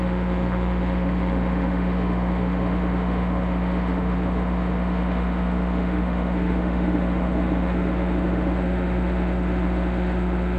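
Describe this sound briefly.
Steady low electrical hum with a stack of higher overtones, unchanging throughout, with a few faint ticks now and then.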